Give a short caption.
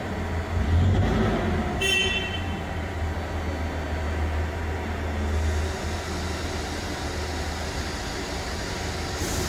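A 2020 Ermak EVO III 150-ton hybrid press brake running with a steady low hum.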